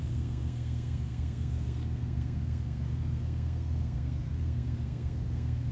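Steady low hum with faint hiss; no distinct events.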